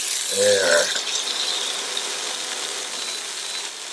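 Halibut fillet sizzling in hot butter and avocado oil in a heavy frying pan just after being flipped onto its unseared side. It is a loud, even hiss that slowly dies down.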